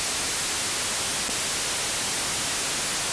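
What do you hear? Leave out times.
Loud, steady static hiss like white noise, unchanging throughout and strongest in the high end.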